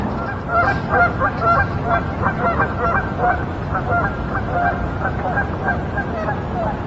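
Geese honking: many short calls in quick succession, starting about half a second in.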